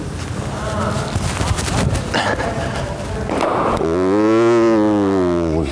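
A few sharp knocks as a cricket ball is bowled and played in an indoor net, then a man's long, drawn-out vocal cry of nearly two seconds, rising and then falling in pitch.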